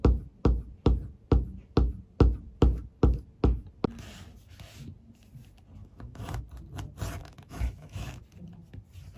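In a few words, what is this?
leather edger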